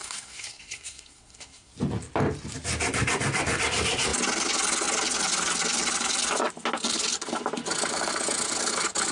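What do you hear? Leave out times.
Sandpaper rubbing back and forth on the wooden handle of a hand drill's crank, a dense scratchy sanding with a few brief pauses.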